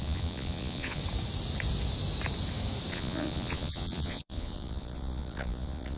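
Steady high-pitched chorus of summer cicadas over a low street rumble. It cuts out abruptly about four seconds in and comes back fainter.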